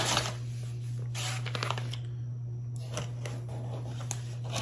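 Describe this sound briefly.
Packaging being handled while a shipping box is unpacked: scattered rustling, crinkling and light knocks.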